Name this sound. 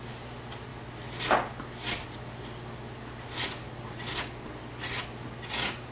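wood carving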